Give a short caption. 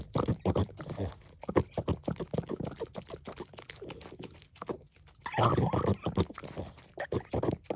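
French bulldog licking whipped cream out of a small plastic tray.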